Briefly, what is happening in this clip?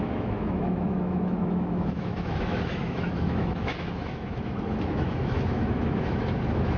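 Scania K230UB bus's diesel engine and ZF Ecomat automatic gearbox heard from inside the passenger cabin while the bus drives at speed: a steady drone of engine, transmission and road noise with a faint steady whine.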